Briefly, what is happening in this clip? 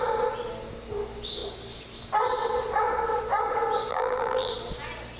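A dog barking in three runs of three or four barks each.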